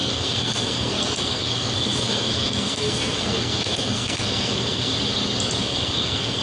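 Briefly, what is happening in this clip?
Keypad buttons on a time clock being pressed in scattered light clicks over a steady background hum.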